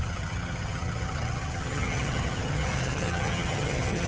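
The Jeep Nukizer 715 concept truck's V8 engine running at low revs as the truck crawls up a steep rock ledge, getting louder about two to three seconds in as the throttle is added. A short knock comes near the end.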